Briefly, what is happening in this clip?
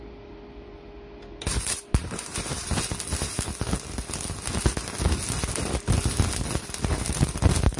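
Electric arc welding.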